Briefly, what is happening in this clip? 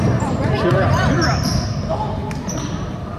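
A basketball dribbled and players' feet thudding on a hardwood gym floor, under the chatter and calls of spectators in an echoing gym.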